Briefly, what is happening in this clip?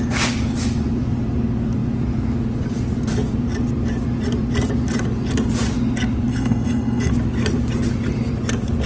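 Steel parts of a lathe compound slide clinking and rattling lightly as the lead screw, with its gear and bearing sleeve, is worked out of the cast-iron housing and handled.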